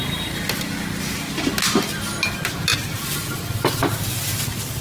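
Metal ladle knocking and scraping against a stainless steel serving tray as food is scooped: about half a dozen sharp metallic clinks, a couple of them ringing briefly, over a steady low background hum.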